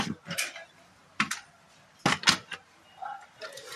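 Plastic casing and parts of an old radio-amplifier being handled and moved: a run of clacks and knocks, a cluster near the start, one about one and a half seconds in and another cluster a little after two seconds.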